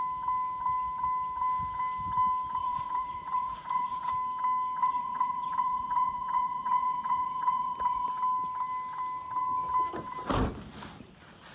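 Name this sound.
car chime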